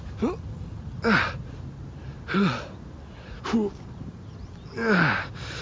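A man doing push-ups gives a short, falling-pitched grunt of effort as he breathes out on each one. They come about every second and a quarter, five in a row, and are the strained breathing of someone tiring partway through a long set.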